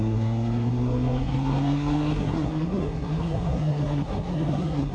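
Turbocharged Honda CBR1100 inline-four engine of a Sylva Striker, heard from its open cockpit, pulling with a slowly rising pitch for about three seconds and then holding steady.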